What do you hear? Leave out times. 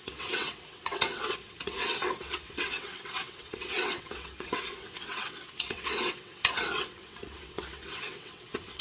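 Metal spoon stirring and scraping a spice paste frying in oil in an aluminium pressure cooker.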